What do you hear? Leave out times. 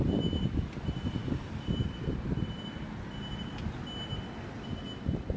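Electric tram-style bus moving slowly.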